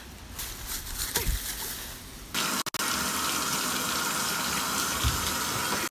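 Dry leaves rustling and crunching irregularly under a golden retriever's paws. About two seconds in, this gives way abruptly to a bathtub spout running water in a steady stream, which cuts off suddenly near the end.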